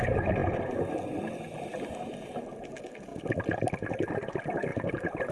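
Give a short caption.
Underwater water noise on a submerged action camera.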